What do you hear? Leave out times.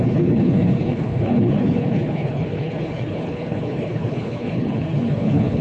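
A steady machine hum made of several fixed tones.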